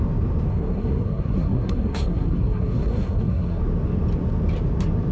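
Steady low rumble of an Airbus A350 cabin in cruise, from engine and airflow noise, with a faint steady hum and a few light clicks.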